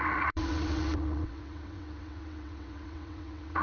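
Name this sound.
player shout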